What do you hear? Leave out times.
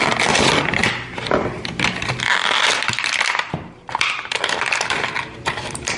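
Hands handling a plastic action figure and clear plastic packaging close to the microphone: irregular small clicks and taps with crinkling rustles.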